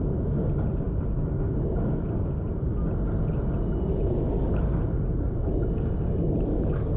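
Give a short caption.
R42 subway train running at speed over a steel bridge: a loud, steady rumble of wheels on rail. A faint steady high tone runs through it, and a few scattered clicks come and go.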